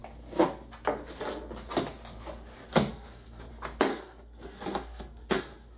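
Cardboard box being handled and opened on a table: a series of sharp knocks and scrapes, roughly one a second, as the tape and end flap are worked loose.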